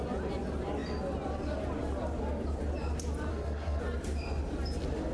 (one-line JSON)
{"title": "Kadiköy ferry terminal, waiting crowd", "date": "2010-09-17 17:11:00", "description": "Istanbul is very dense. You walk and you sit and you stand among as many people as the space around you can bear. This is the ferry terminal in Kadıköy, bearing a very compressed quantity of people waiting to get on the boat.", "latitude": "40.99", "longitude": "29.02", "altitude": "1", "timezone": "Europe/Istanbul"}